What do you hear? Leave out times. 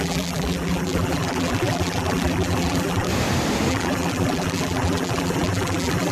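Steady rushing roar of a fast river tumbling over rapids and small cascades.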